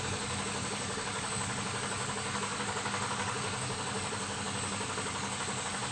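Laboratory air compressor running steadily under load, holding its delivery pressure at about 3 kg/cm², an even mechanical running sound without a break.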